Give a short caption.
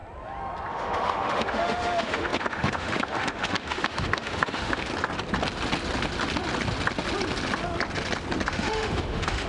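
Outdoor ambience.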